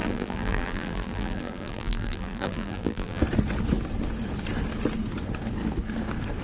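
Mountain bike rolling over a rough dirt trail: a steady rumble of tyres and frame with scattered clicks and rattles, one sharper click a little over one and a half seconds in.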